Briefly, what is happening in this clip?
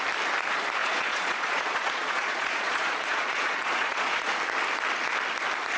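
Concert audience applauding steadily.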